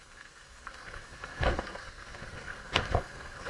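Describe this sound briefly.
Dirt bike riding down a rough dirt trail: the engine runs at a steady low note while the bike knocks and rattles over the ground.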